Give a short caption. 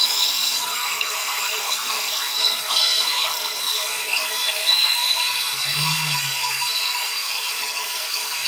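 Handheld hair dryer blowing steadily: an even rushing hiss with a thin high whine, drying Got2b Glued freezing spray on a lace wig cap.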